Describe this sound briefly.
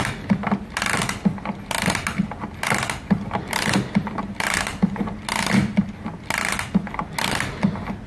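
An eight-day Warmink mantel clock's mainspring being wound with a crank key.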